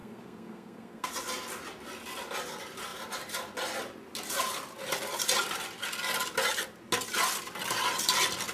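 A metal spoon stirring and scraping around a stainless steel pot, clinking against its sides and bottom as sugar is stirred into milk that has been reduced to a thick consistency. The scraping starts about a second in and goes on in irregular strokes with a few short pauses.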